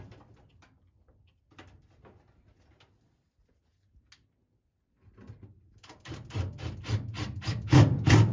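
Tool and sheet-metal clatter inside a gas furnace cabinet: a few scattered knocks and clicks, then from about two-thirds of the way in a quick run of loud taps, about four a second.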